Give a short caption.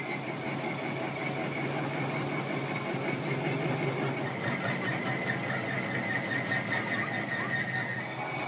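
Metal lathe running as a cutting tool turns down a steel truck trunnion shaft.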